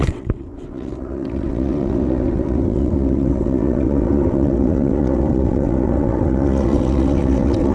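Steady low rumble of wind buffeting the microphone. A couple of sharp clicks come about half a second in, after which the rumble drops briefly and builds back up.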